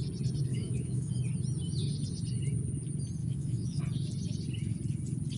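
Small birds chirping now and then over a steady low rumble of background noise.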